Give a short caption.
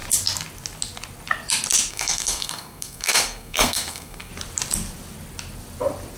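Metallized anti-static bag crinkling in irregular crackles as the motherboard is shifted on it, with a few sharp clicks.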